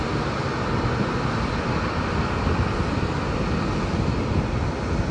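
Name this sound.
jet airliner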